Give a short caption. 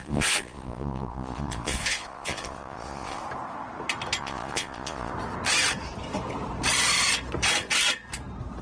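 Cordless impact driver in several short bursts, driving the clamp bolts that hold a solar panel to its roof rail.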